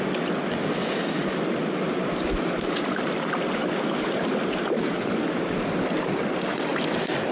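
Shallow creek water running over rocks as a steady rushing hiss, with scattered small clicks and taps in the second half.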